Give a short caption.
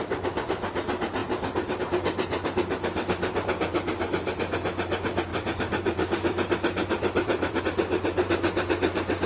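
C56 steam locomotive hauling 12-series passenger coaches: a heavy, even rumble as the train crosses a steel girder bridge.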